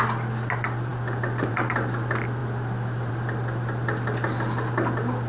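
A few light clicks and taps of plastic, mostly in the first two seconds or so, as a plastic dropper and plastic medicine cups are handled on a lab bench. A steady low hum runs underneath.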